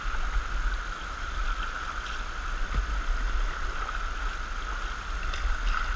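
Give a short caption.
A canoe running fast water.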